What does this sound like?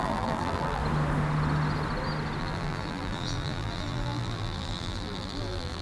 Ambient - quiet city - morning - passing vehicules - birds - insects - air - disparate citizents
Sunday morning in a city, with birds, insect, almost no wind.
Occasionnal citizents adult and kids passing (talking in french)
Occasionnal vehicules.